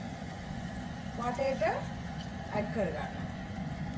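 Water poured from a glass into a pot of simmering chicken curry, heard as a steady wash of noise. A couple of brief vocal sounds come through in the middle.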